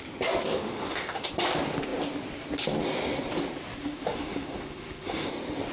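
Irregular footsteps scuffing and crunching on a gritty, debris-strewn floor, a dozen or so sharp clicks and scrapes with no steady rhythm, thickest in the first two seconds and with a sharp one about three seconds in.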